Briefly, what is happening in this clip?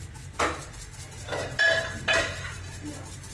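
Metal pans and dishes being handled on a kitchen counter: about five sharp clinks and knocks, each with a brief ring.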